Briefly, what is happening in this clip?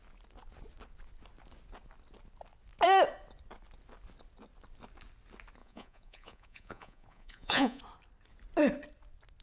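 A person chewing a mouthful of crunchy dill pickle, many small faint crunches, broken by a few short pained groans of disgust.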